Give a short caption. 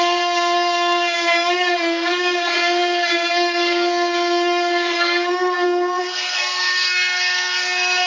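High-speed rotary tool whining steadily as it trims the cured fiberglass-and-resin mold.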